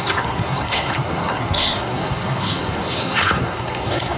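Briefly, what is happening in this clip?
Paper pages of a K-pop album photobook being turned by hand: several short papery rustles and flips.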